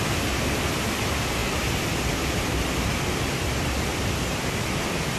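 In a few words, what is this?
waterfall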